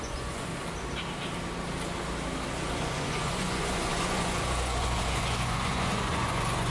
Guangfeng Rd., Fengbin Township - Small tribes
In the temple plaza, Birdsong, Traffic Sound, Small tribes
Zoom H2n MS+ XY